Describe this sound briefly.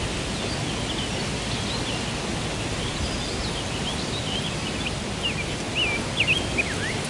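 Steady outdoor background noise with birds chirping.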